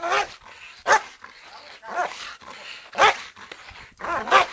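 Dog barking repeatedly on a leash during protection (defence) training, about one bark a second, with two quick barks near the end.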